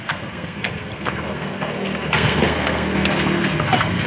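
Live fish thrashing in shallow water in a metal tank, splashing: a few short splashes, then a louder, longer run of splashing in the second half.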